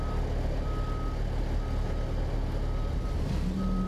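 Snorkel A62JRT articulated boom lift running on its four-cylinder turbocharged Kubota diesel, with its motion alarm beeping about once a second as the boom is operated. A lower steady hum rises in near the end.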